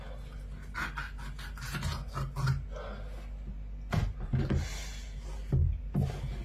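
A knife cutting through a dogfish's rough, sandpaper-like skin on a wooden chopping board in a run of short scratchy strokes. These are followed, around the middle, by a few dull knocks as the fish is handled on the board.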